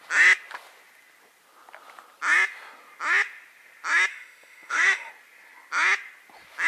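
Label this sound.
duck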